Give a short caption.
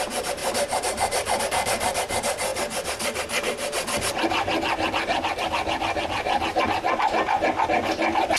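Hand sanding of a knife's recycled-plastic handle with abrasive paper: rapid back-and-forth rubbing strokes.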